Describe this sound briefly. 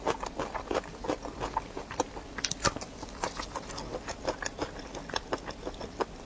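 Close-miked biting and chewing of a curled ring sausage: a dense, irregular run of short sharp mouth clicks and bites.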